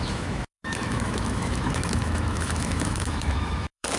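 Outdoor ambience with wind rumbling on a phone microphone and scattered light crackling clicks. The sound drops out twice for a moment.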